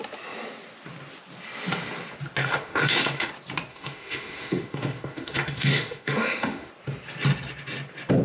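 Irregular clicks and knocks of a bathroom sink's pop-up drain stopper being worked loose by a gloved hand, the sharpest about five and a half seconds in.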